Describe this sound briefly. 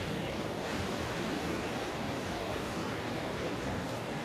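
Steady rush of running stream water, an even hiss with a low rumble underneath.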